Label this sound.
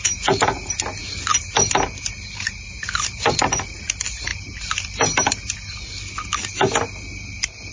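revolver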